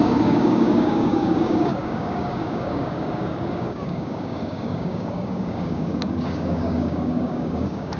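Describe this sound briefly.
Town street ambience: road traffic with people talking, a steady background that jumps in level and character several times where short clips are joined.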